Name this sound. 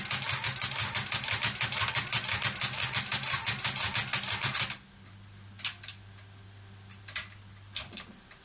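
cassette deck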